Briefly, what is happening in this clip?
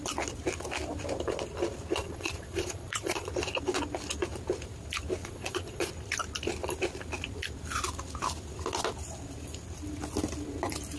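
Biting and chewing hard wet chalk coated in paste, close to the microphone.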